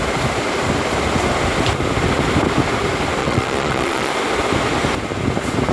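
Steady low rumble of moving air buffeting the microphone, with a faint steady whine above it.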